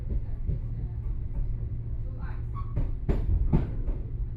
Western Line, Taiwan - Tze-Chiang Train
Zhongli Station to Taoyuan Station, Zoom H4n+ Soundman OKM II